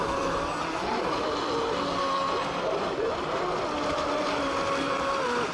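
Electric motors of Pro Boat Blackjack 42 and Miss Geico 17 radio-controlled speedboats at speed: several whining tones that glide up and down in pitch as the throttle changes, over a hiss of water.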